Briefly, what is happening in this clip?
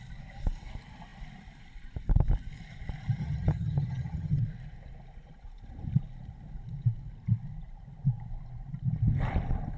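Muffled underwater sound from a camera held below the surface by a snorkeler: low, irregular sloshing and churning of water around the camera.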